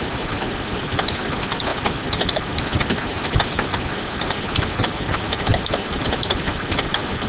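Computer keyboard being typed on: a run of faint, unevenly spaced key clicks.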